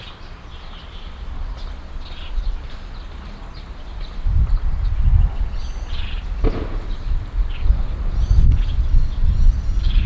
Daxi, Taimali Township, Taitung County - Beside the school
Beside the school, Construction sound, Traffic sound, Bird cry
Binaural recordings, Sony PCM D100+ Soundman OKM II